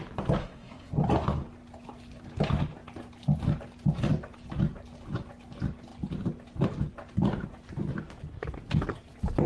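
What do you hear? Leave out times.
Great Dane puppy chewing a raw deer shank: irregular crunches and cracks of teeth on bone and meat.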